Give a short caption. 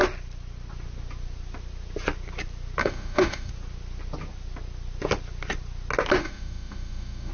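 Tarot cards being handled and laid down on a wooden table: scattered sharp clicks and taps.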